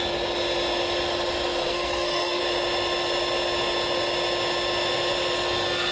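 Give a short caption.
Electric heat gun running, a steady blowing hiss with a motor whine, as it shrinks heat-shrink tubing over a soldered wire joint.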